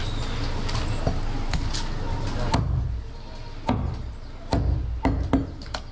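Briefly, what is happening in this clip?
Heavy butcher's knife chopping goat meat on a wooden chopping block.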